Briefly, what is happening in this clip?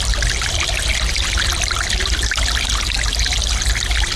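Water of a mountain stream pouring steadily over a small waterfall, an even rushing splash with a low rumble underneath.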